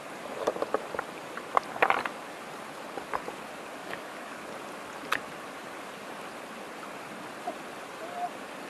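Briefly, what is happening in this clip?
Shallow rocky river running steadily.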